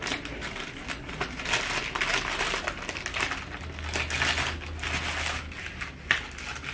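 Foil chocolate wrapper crinkling in irregular bursts as it is handled and folded, with one sharp click near the end.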